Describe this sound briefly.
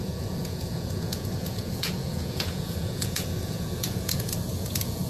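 Split wood logs burning in a fireplace, crackling with frequent irregular sharp pops over a low steady rumble.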